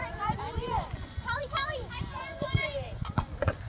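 Voices calling across an outdoor soccer field, with two sharp knocks a little over half a second apart near the end, louder than the voices.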